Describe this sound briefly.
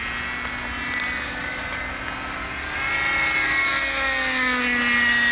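Hirobo Shuttle Plus model helicopter in flight, its small glow engine and rotors whining steadily, the pitch rising and falling as it manoeuvres.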